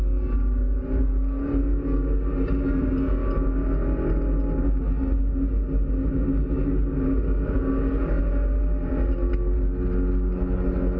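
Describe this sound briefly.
Mitsubishi Lancer Evolution X race car's turbocharged 2.0-litre four-cylinder engine heard from inside the cabin while lapping at speed, its revs rising and falling as the driver works through the gears. A steady low rumble of road and wind noise runs underneath.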